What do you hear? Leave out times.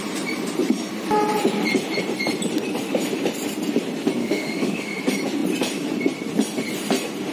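Passenger train running on the rails, heard from an open coach doorway: a steady rumble with rapid wheel clicks, broken by repeated short, high squeals from the wheels as the train rounds a curve.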